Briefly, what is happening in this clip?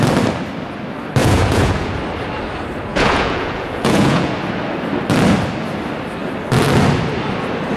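Aerial firework shells bursting.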